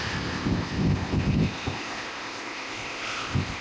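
Steady low outdoor background rumble, a faint murmur of voices in the first couple of seconds.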